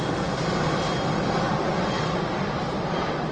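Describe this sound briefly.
Large jet aircraft passing by under engine power.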